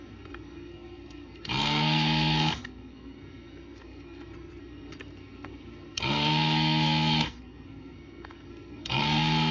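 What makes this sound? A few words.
desoldering pump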